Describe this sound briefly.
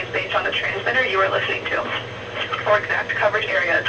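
A voice reading an emergency warning test announcement, sounding thin with the high end cut off, as over a broadcast or phone line, with a steady low hum underneath.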